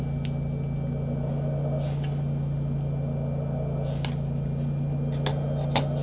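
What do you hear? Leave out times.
Home mechanical ventilator running.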